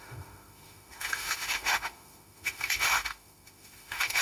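A knife slicing through a sweet red pepper onto a metal plate: three short bouts of crisp cutting, with one sharp click about three seconds in.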